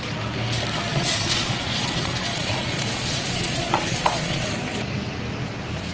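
Steady sizzling hiss as a wooden spoon adds hot, dark caramel to quesillos in plastic cups, with two light clicks about three and a half seconds in.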